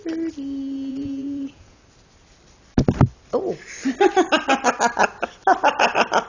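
A short hummed note held for about a second, then a sharp thump, the loudest sound, about two and a half seconds in, followed by a run of quick, rapid laughing.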